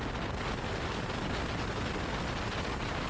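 Steady wind rush on the microphone over a motorcycle's engine and tyres, cruising at highway speed.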